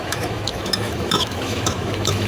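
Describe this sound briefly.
Metal fork scraping and clinking against a plate while gathering leftover noodles.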